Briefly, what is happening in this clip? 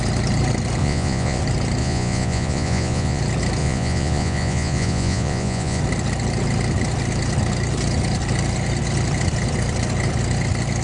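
Single-engine light aircraft's engine running steadily at low power as the plane taxis, heard from inside the cockpit as an even, unbroken low hum.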